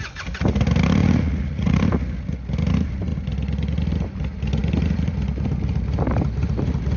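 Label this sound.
motorcycle engine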